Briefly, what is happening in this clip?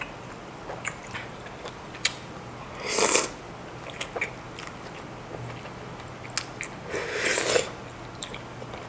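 Close-up eating sounds from creamy kimchi udon noodles: chewing with many small wet mouth clicks.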